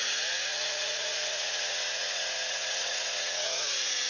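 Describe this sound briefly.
Knockoff Honda GX50 four-stroke engine driving a pole chainsaw attachment through a log, revving up and down as it cuts. It is working with the engine held upside down and keeps running fine, easing off to a lower idle a few times.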